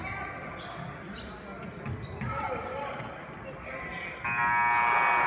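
Basketball scoreboard buzzer sounding loud and steady for over a second, starting suddenly near the end. Before it come basketball bounces and crowd chatter.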